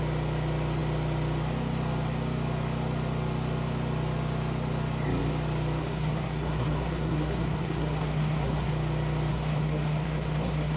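Champion 7000-watt dual-fuel portable generator's engine running steadily on gasoline with a constant hum, under load from a well pump. A brief knock about five seconds in.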